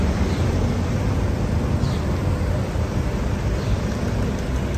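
Steady low rumble with a hiss over it, an even background noise with no distinct events.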